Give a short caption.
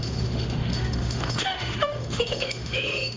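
Small dog whining and yipping in play.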